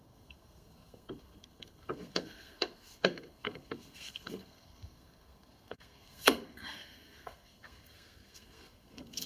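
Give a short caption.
Handling noises of hands and tools working on a car tailgate's hinge, trim and gas strut: scattered clicks, knocks and light rattles.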